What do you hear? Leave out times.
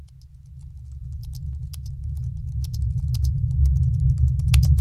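Computer keyboard typing.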